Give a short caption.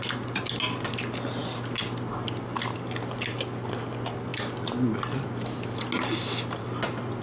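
Metal spoons and forks clinking and scraping against ceramic plates and bowls.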